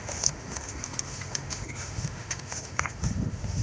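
Hands pressing and smoothing loose potting soil in an aluminium foil tray, making scattered soft crackles and light taps, with a few duller thumps near the end. A low rumble of wind on the microphone runs underneath.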